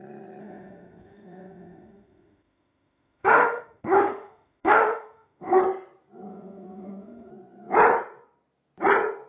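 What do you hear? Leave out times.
A large Doberman pinscher barking and growling.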